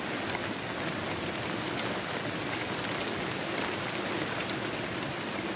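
Steady hiss of heavy rain falling on the fabric of a tent, heard from inside, with a few faint ticks.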